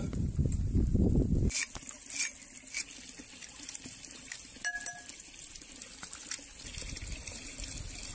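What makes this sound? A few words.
water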